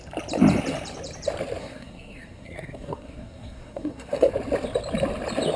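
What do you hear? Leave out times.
Hooked ghost carp thrashing at the surface close to the bank as it is played towards a landing net: irregular splashes and slaps of water, a few louder than the rest.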